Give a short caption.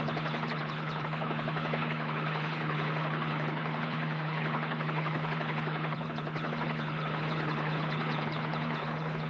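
A light helicopter's engine and rotor running steadily.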